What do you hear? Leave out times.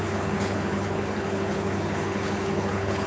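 Steady low machine hum with an even buzz, and a few faint rustles of cloth as a shirt cuff is buttoned.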